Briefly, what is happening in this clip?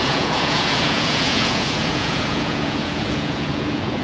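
A vehicle passing on a nearby road.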